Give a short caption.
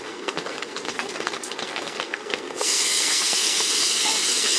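Pork belly strips sizzling on a hot oiled griddle.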